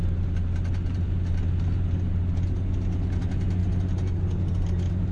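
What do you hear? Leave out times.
Ford OBS pickup's 7.3 Powerstroke diesel engine running steadily while driving, heard from inside the cab.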